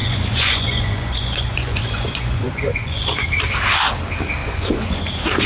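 Insects chirring steadily, with short rising chirps repeating every second or so. A few sharp clicks and brief noisy scuffs come through over it.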